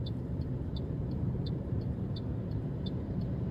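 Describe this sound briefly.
Steady low road and engine rumble heard from inside a moving vehicle on a highway.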